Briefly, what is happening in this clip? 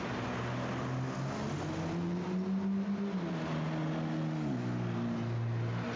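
Liberty Walk Ferrari 458 Italia's V8 through an Armytrix aftermarket exhaust.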